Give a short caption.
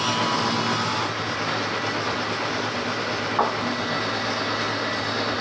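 Combination woodworking machine running steadily with a low motor hum as a wooden board is fed across it and cut.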